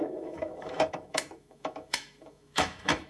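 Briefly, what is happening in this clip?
Eggs being knocked against the rim of a bowl to crack them: a series of sharp taps and clicks.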